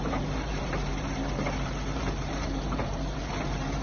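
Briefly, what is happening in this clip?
International Harvester McCormick 55W Electrall baler running, driven by its electric motor: a steady mechanical hum with a light clatter.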